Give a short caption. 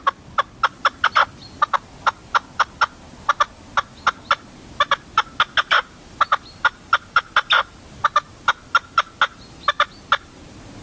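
Caged decoy red-legged partridge calling.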